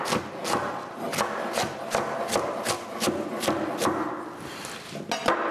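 Chef's knife chopping a leek into coarse pieces on a wooden cutting board, the blade knocking the board in a steady rhythm of about three cuts a second. About four seconds in the chopping pauses, then two quick cuts come near the end.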